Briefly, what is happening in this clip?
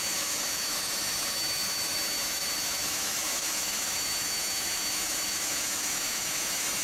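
The Rolls-Royce Conway turbofans of a Handley Page Victor K2 running steadily on a ground run: a loud, even jet rush with a steady high-pitched whine.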